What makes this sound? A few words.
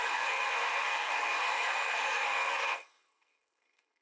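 wood blocks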